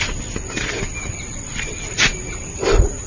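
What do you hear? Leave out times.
Insects, crickets or similar, keeping up a steady high-pitched drone, with a few short rustles and taps scattered through it.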